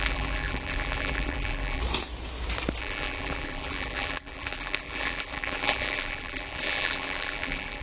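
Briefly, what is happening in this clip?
Footsteps crunching and rustling through dry leaf litter, a run of irregular crackles over a steady high hiss.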